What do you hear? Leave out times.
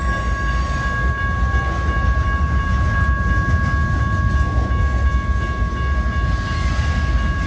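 Freight train cars, boxcars and lumber-laden centerbeam flatcars, rolling steadily through a grade crossing with a continuous low rumble.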